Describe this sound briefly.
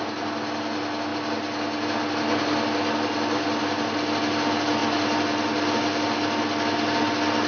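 Boxford lathe running under power while the turning tool takes a skim cut along a half-inch bar: a steady machine hum and whine over a cutting hiss.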